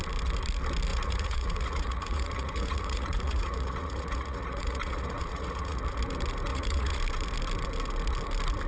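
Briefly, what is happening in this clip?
A dog scooter rolling fast over a dirt trail behind its team, heard through a camera mounted on the handlebars. There is a loud, steady rumble of tyres and vibrating rig.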